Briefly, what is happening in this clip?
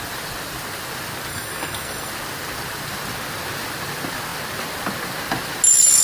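Sharp metallic clicking from a spinning reel as it is worked, over a steady hiss.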